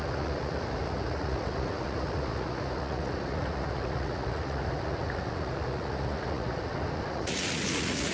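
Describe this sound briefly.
Steady rushing of creek water, an even hiss heaviest in the low end.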